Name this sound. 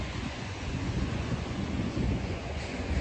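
rain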